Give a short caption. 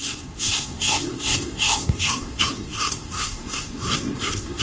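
Open-comb safety razor with an Astra Platinum blade cutting stubble on the upper lip in short, quick strokes.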